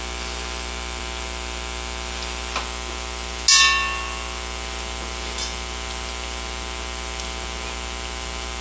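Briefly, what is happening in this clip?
Steady electrical mains hum throughout.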